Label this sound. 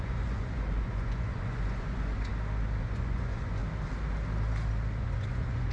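machinery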